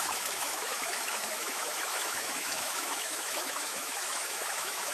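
A small creek running in a steady trickling hiss, with faint scattered ticks over it.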